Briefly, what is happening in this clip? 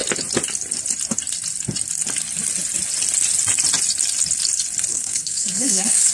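Sliced garlic sizzling loudly in hot oil in a wok, stirred with a wooden spatula.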